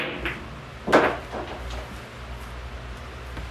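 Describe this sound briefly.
Nine-ball break shot on a pool table.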